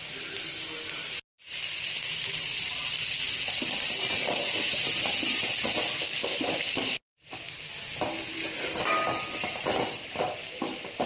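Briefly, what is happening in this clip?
A metal spoon scraping and clanking against a metal wok in quick strokes as onions and vegetables are stir-fried in oil, with stretches of steady sizzling in between.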